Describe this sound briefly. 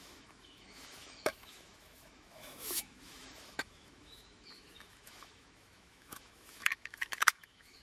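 Stainless steel camping mugs and lids being handled: scattered clinks, knocks and scrapes of metal.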